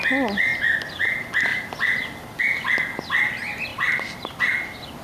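A steady run of short, high animal calls, each held at one pitch, repeating about two to three times a second.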